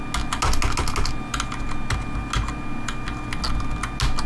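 Typing on a computer keyboard: an irregular run of quick key clicks, a few of them louder.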